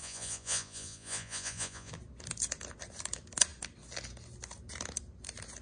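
Foil wrapper of a Pokémon trading-card booster pack crinkling and tearing as it is opened by hand. A dense run of sharp crackles, with one louder snap a little past halfway.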